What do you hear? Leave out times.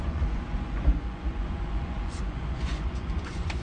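Electric forklift driving across a concrete warehouse floor, heard from inside its cab: a steady low rumble from the drive and tyres.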